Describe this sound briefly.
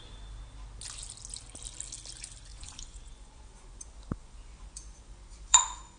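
Chicken curry with freshly added water bubbling and dripping in a pan on a gas stove.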